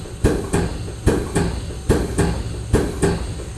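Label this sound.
pump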